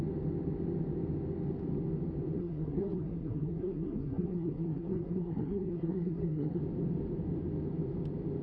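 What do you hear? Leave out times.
Airliner cabin noise in flight: the steady drone of the engines and airflow.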